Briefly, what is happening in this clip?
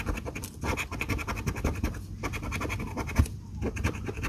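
A gold-coloured coin scratching the coating off a paper scratch-off lottery ticket in rapid back-and-forth strokes, broken by a few short pauses as it moves from spot to spot.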